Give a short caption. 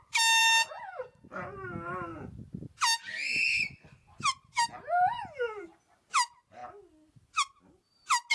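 Repeated short toots from a handheld aerosol air horn, each answered by a dog howling in rising and falling cries.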